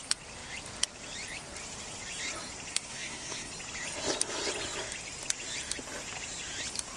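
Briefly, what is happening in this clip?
Outdoor ambience with a steady background hiss, a few short chirping bird-like calls, and several sharp clicks.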